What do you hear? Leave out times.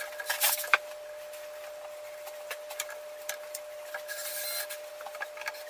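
Scattered clicks, knocks and rubbing of hands-on installation work with a cordless drill and cabinet fittings.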